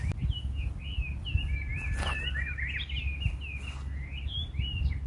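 Small birds singing, a busy run of quick chirps and warbling notes, over a low rumble of wind on the microphone.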